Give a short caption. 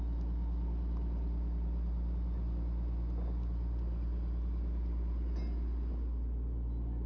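An engine running steadily at an even speed under a heavy low rumble.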